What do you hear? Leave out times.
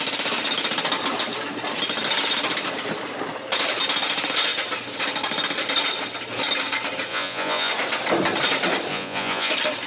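SANY crawler excavator's steel bucket digging and scraping through broken quarry rock, with a continuous hard rattle and grinding of stone on steel and rocks knocking together.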